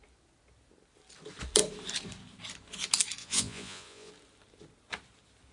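Non-locking climbing carabiners clinking and their spring gates clicking as one is unclipped and clipped back in, flipped the other way. A run of sharp metallic clicks starts about one and a half seconds in, with one more click near the end.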